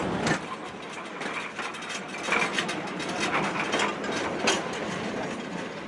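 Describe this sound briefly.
Wooden railway passenger carriages rolling slowly past close by, their wheels clicking and knocking irregularly over the rail joints.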